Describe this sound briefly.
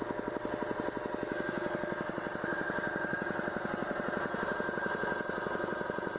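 A 1970s belt-driven two-stage piston air compressor running, its electric motor turning the cast-iron pump in a fast, even chugging pulse as it builds air.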